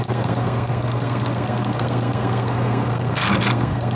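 Typing on a computer keyboard: a quick run of light key clicks through the first two-thirds, over a steady low electrical hum, with a short rush of noise near the end.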